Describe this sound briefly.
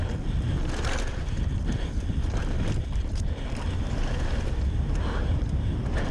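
Downhill mountain bike ridden fast over a dirt trail: loud wind buffeting on the microphone, tyres rolling on dirt, and frequent short knocks and rattles from the bike over bumps.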